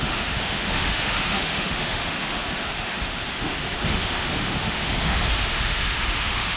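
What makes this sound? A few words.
fountain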